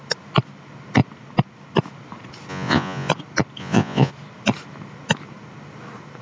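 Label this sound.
clicks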